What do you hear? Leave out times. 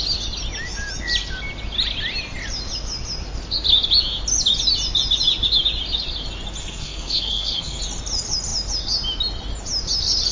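Several songbirds singing and chirping at once, full of short chirps and fast trills of rapidly repeated notes, over a steady low hum.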